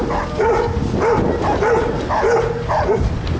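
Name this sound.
dog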